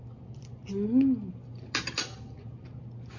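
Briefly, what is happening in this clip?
Metal fork set down on a plate.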